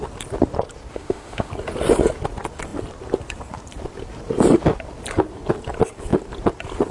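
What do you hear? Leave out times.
A person slurping wheat noodles from a bowl of spicy chili-oil noodle soup and chewing them, heard close up: irregular slurps.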